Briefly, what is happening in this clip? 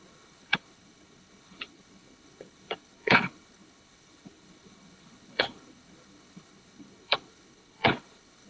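Slow, scattered keystrokes on a computer keyboard: about ten separate sharp clicks at irregular spacing.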